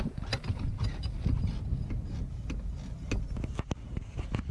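Wind rumbling on the microphone, with irregular knocks and clicks as the broken front seat back of a Toyota Land Cruiser is pushed and handled.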